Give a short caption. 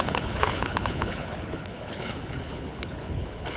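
Trains running over the rails.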